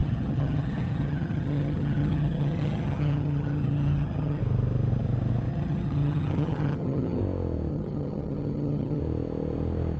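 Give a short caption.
Enduro dirt bike engines revving as the bikes ride through creek crossings, with water splashing under the wheels. The sound changes abruptly several times as one clip cuts to the next.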